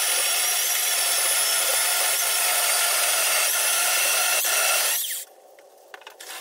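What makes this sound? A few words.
chainsaw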